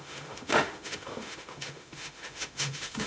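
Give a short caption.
Hand handling noise from the CRT mount and small parts inside a plastic monitor case: scattered clicks, knocks and small clinks, irregularly spaced.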